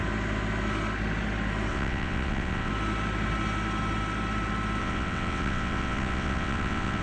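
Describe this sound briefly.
Kubota L3901 tractor's three-cylinder diesel engine running at a steady speed, heard close up from the operator's seat while the tractor carries pallets on its loader forks. A thin high whine comes and goes over the engine.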